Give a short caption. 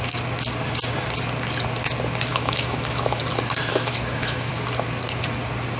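A Boston terrier chewing carrot.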